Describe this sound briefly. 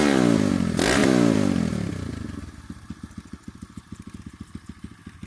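A Kawasaki KLX single-cylinder four-stroke engine, freshly bored up to about 200cc and breathing through an aftermarket Purbalingga-made stainless exhaust, is free-revved in about half a dozen sharp throttle blips. Each blip rises and falls in pitch.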